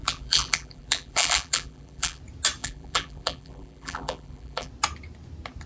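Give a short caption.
Budgerigar's beak pecking and gnawing at a wooden chew toy.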